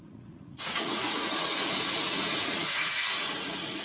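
Compressed air hissing out of a trailer air-suspension hose just cut between the leveling valve and the air bag. It starts suddenly about a second in, blows steadily, and eases slightly near the end.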